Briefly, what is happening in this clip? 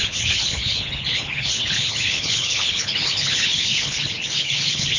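A flock of budgerigars chattering and chirping continuously, a dense high twittering that never stops.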